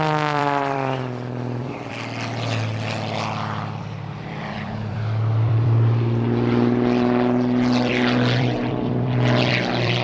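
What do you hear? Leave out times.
MXS aerobatic monoplane's piston engine and propeller in aerobatic flight.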